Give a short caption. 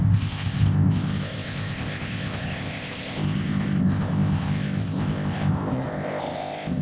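Several demolition derby car engines revving at once, their pitches rising and falling and overlapping over a steady loud roar.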